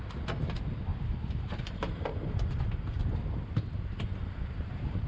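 Strong wind buffeting the microphone on a small fishing boat, a steady low rumble, with scattered short clicks and knocks of handling on the deck.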